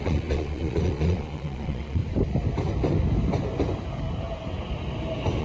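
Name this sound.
train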